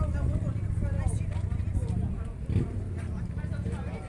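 Indistinct voices of several people talking, over a steady low rumble.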